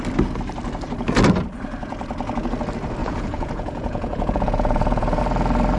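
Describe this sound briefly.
Small gasoline motor driving the kayak, running steadily with a fast, even pulse.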